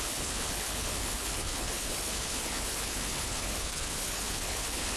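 Steady hiss with a low rumble underneath: the background noise of a home microphone, with no other sound.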